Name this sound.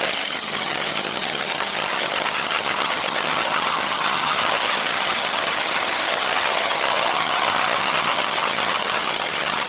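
motor scooter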